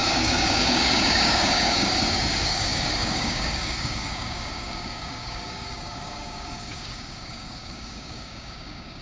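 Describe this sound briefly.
EF65 electric locomotive running light, with no train behind it, passing by.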